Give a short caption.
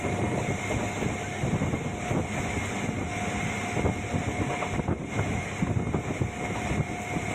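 A train running at speed, heard from aboard: a loud, steady running noise.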